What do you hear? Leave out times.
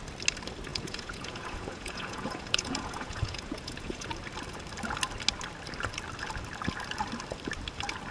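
Underwater water noise, a steady gurgling swish, with many scattered sharp clicks and crackles.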